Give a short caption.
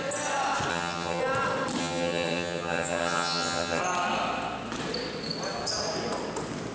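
Basketball dribbling and short high sneaker squeaks on a wooden gym floor under shouting voices.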